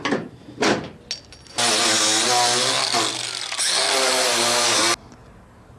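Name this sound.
angle grinder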